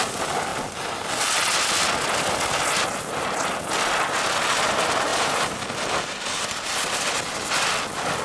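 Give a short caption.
Several ground spinner fireworks spinning and spraying sparks with a continuous sputtering hiss that swells and fades several times as they burn.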